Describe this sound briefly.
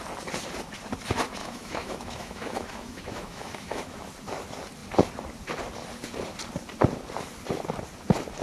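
Footsteps crunching in fresh, deep snow at a steady walking pace.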